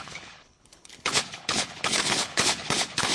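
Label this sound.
explosion and gunfire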